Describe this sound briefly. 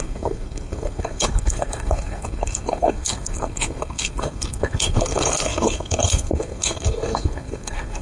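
A person chewing food close to the microphone, with many sharp, irregular crunches and mouth clicks between softer wet chewing.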